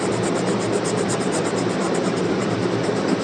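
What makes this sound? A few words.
pencil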